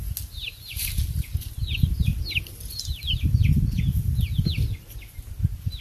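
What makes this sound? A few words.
chicken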